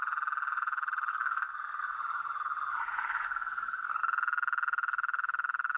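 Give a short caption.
A dense chorus of frogs and toads calling, many overlapping trilling calls merging into a steady, high-pitched drone, with short separate chirps from other frogs standing out several times.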